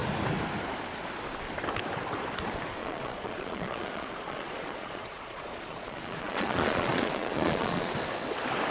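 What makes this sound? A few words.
ocean waves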